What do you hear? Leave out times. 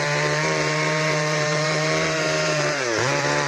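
STIHL two-stroke chainsaw at full throttle ripping lengthwise along a log.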